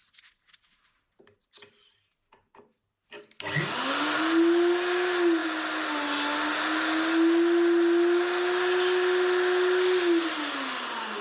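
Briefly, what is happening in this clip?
Knocks and clatter of a Neutrix WAG 40 tungsten electrode grinder being handled and clamped in a vise.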